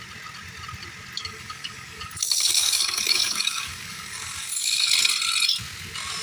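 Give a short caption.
A hand-held turning tool cutting a small wooden bowl blank spinning on a wood lathe: a scraping, rattling cut that comes in passes with short pauses between them.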